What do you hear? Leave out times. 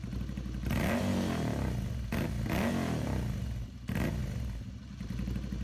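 Ducati Scrambler's L-twin engine running through a Two Brothers slip-on exhaust.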